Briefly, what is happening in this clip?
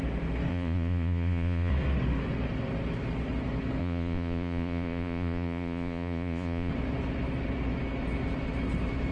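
Scania CN230UB OmniCity bus heard from inside the passenger saloon while under way: the rear-mounted diesel engine's drone mixed with road and body noise.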